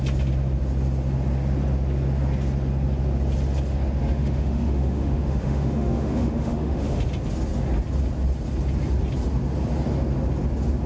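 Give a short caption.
A VW T4 Transporter van driving, heard from inside the cabin: a steady engine and road drone, with light clicks and rattles from the van scattered through it.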